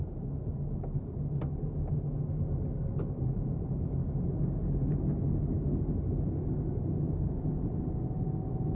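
A car's engine and road noise inside the cabin while driving at steady speed: a constant low drone, with a few faint clicks.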